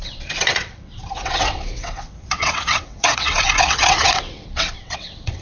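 Wire whisk beating a runny egg, sugar and oil batter in a glazed ceramic bowl, the metal wires scraping and clinking against the bowl in several spells of quick strokes.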